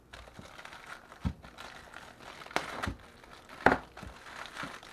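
Crinkling and rustling of the clear plastic wrapper on a frozen French bread pizza as it is being unwrapped. A few sharp knocks come through it, the loudest about four seconds in.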